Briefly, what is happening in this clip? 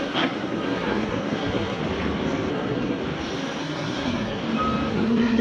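Caterpillar hydraulic excavator working, its engine and hydraulics giving a steady hum.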